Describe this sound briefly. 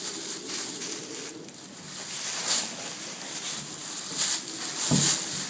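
Dry straw bedding rustling and crackling as a dog and a cat move about in it.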